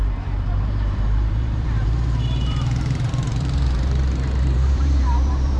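Busy street traffic heard while riding along among scooters and cars: a steady low drone under the general traffic noise, with voices in the background. A short high beep sounds a little before halfway.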